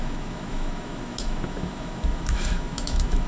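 Computer keyboard keystrokes and clicks: a single click about a second in, then a quick run of keystrokes near the end, as a command is copied and pasted into a terminal.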